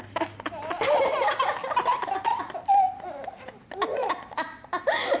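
A baby laughing hard in a long run of short bursts.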